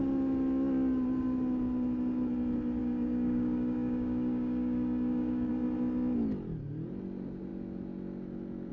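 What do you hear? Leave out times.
V4 engine of a straight-piped 1999 Honda VFR800 under way, with a steady exhaust note.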